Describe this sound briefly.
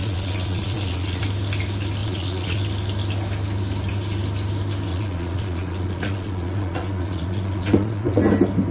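Pork chops sizzling as they fry in hot oil in a nonstick pan: a steady hiss over a steady low hum.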